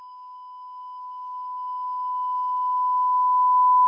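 Broadcast 1 kHz line-up test tone, the reference tone that runs with colour bars on a programme slate: one steady pure pitch, faint at first and growing steadily louder, then cutting off suddenly at the end.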